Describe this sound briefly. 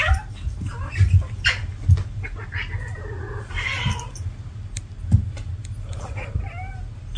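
A cat in heat yowling in a string of short calls.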